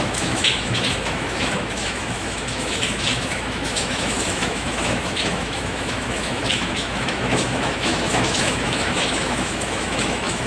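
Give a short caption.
Steady pattering of falling water: many small drop-like ticks over an even hiss.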